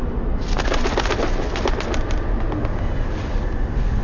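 Birds in woodland, with a quick run of sharp clicks in the first half over a steady low rumble.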